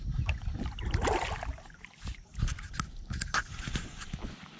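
Handling noise in a sit-on-top kayak: scattered clicks and knocks over a low rumble, which drops away about four and a half seconds in.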